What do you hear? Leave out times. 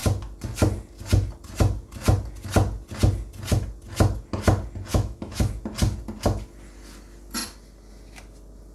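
Nakiri knife chopping carrots into thin strips on a cutting board.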